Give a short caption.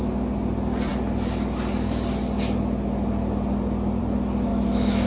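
Steady low electrical hum and faint hiss of room tone.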